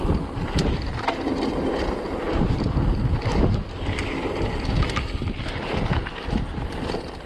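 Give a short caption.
Wind rushing over the microphone, with the rumble of a mountain bike ridden down a rough trail and irregular knocks and clatter from the bike.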